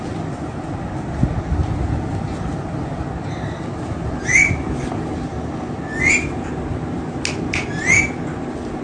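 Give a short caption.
Indian ringneck parakeet giving short, sharply rising squawks.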